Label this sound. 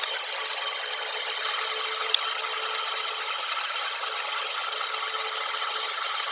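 lathe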